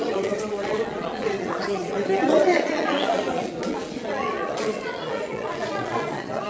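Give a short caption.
Overlapping chatter of many guests talking at once, with no single voice standing out.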